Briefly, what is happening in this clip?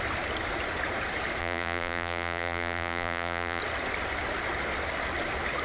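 Side channel of the Bzyb River flowing: a steady, even rush of running water.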